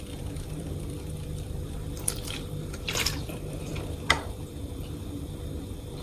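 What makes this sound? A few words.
container handling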